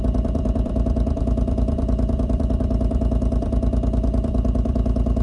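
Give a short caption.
Loud water pump running steadily inside its enclosure, heard close up: an even motor hum with a fast, fine pulsing.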